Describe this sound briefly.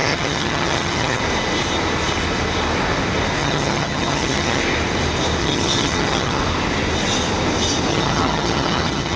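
Jet airliner engines running steadily: a loud, even rush with a thin high whine over it.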